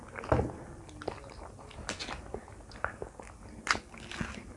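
Bananas being peeled and eaten: faint tearing of banana peels and chewing, with scattered small clicks. A louder thump about half a second in, and a sharp click a little before the end.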